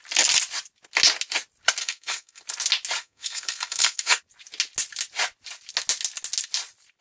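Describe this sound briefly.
Slime Japan's Starry Night, a glossy blue glitter slime, being stretched, pressed and folded by hand: irregular wet crackles and pops as it pulls and traps air. There are bursts in clusters.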